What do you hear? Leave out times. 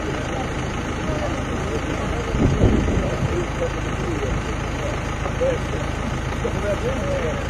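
Ambulance engine idling steadily close by, with scattered crowd voices over it and a few sharp knocks.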